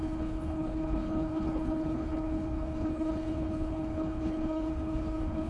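A steady held hum: one constant tone with overtones over a low rumble.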